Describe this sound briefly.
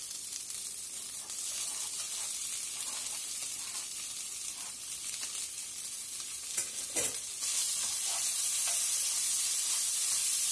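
Diced meat and onion frying in a pan with a loud steady sizzle, a utensil scraping and clicking against the pan as it is stirred.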